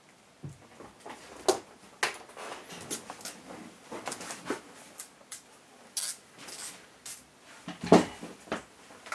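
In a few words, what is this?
stepper motor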